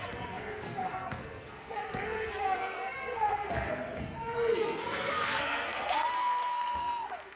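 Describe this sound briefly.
Basketball being dribbled on a hardwood gym floor, with indistinct shouting from players and spectators echoing in a large gym.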